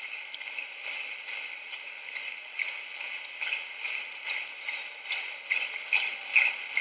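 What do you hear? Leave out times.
Concert audience applauding.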